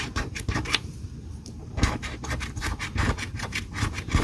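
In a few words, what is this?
scratch-off ticket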